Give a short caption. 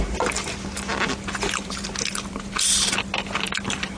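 Cola poured from a plastic bottle into a tall cup, fizzing, in a few separate pours. Scattered knocks and clicks of the cup and bottle being handled come between them.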